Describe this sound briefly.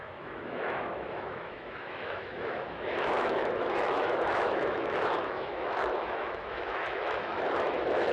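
An AV-8B Harrier II's Rolls-Royce Pegasus vectored-thrust turbofan running at high power while the jet flies slowly with its landing gear down, held up on engine thrust.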